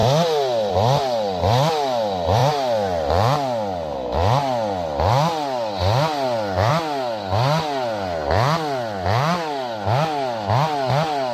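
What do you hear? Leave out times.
Two-stroke chainsaw limbing a felled balsam fir.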